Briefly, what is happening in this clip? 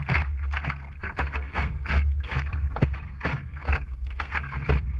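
Water slapping and splashing around a stand-up paddleboard and its paddle strokes, recorded by a board-mounted GoPro with a steady low wind rumble on its microphone.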